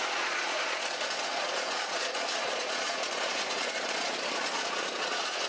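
A 3D-printed flywheel walking robot's spinning flywheel and cylindrical-cam gear drive making a steady, fast mechanical rattle as the stored flywheel energy drives its legs.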